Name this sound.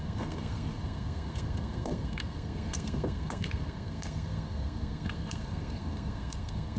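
hand tools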